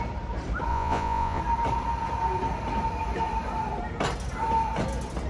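Train of cabooses rolling slowly past on jointed track, with a low rumble, scattered clicks and clunks from the wheels and couplings, and a steady high wheel squeal that drops out for a moment a little past halfway.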